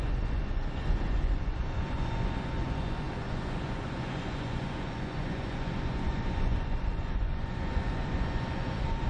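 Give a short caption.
Steady low mechanical drone of ground-service vehicles and equipment around a parked airliner.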